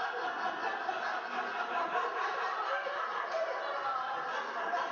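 Audience laughing steadily throughout, many voices at once.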